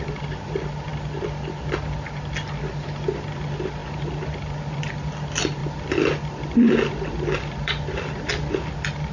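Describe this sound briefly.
A person chewing food close to the microphone.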